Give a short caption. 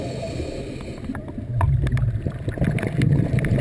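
Scuba diver's breathing through a regulator, heard muffled underwater.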